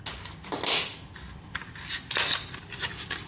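A small cardboard box being handled and its flaps pulled open by hand: a few sharp crackles and rustles of cardboard. The loudest comes about a second in and another near two and a half seconds.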